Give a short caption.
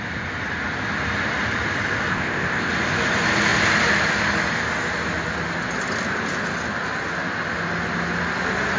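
Northern Ireland Railways CAF diesel multiple unit running into the platform and passing close by.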